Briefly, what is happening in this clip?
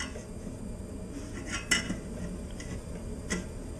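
Scattered clicks and knocks of a plastic vent register being handled and knocked about.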